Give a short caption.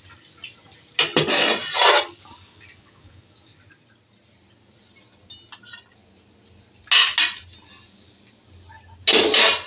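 Kitchen utensils knocking and scraping against a frying pan and dishware in a handful of separate clattering bursts, over a faint sizzle from the pan that fades away.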